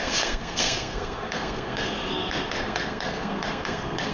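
Stylus writing on an interactive touchscreen board: a quick run of sharp taps, about three a second, with a couple of brief scratchy strokes near the start.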